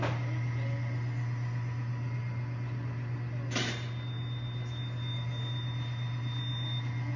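Steady low machine hum, broken by two sharp clicks or knocks: a light one at the start and a louder one about four seconds in.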